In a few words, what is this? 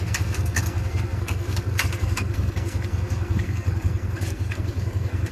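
engine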